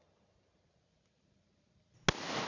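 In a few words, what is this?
rifle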